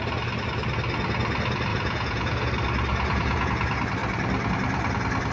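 A boat engine running steadily at idle, with a fast, even clatter.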